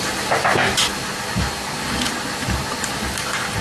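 A few light clicks and knocks, grouped about half a second to a second in, then faint scattered ticks, from hands handling a laptop's copper heat-pipe heatsink and fan assembly as it is taken off the motherboard.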